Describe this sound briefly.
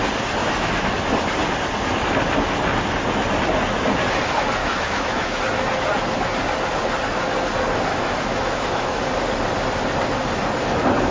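Achensee Railway steam train running, heard from an open carriage: a steady rattle and rumble of the wheels on the track.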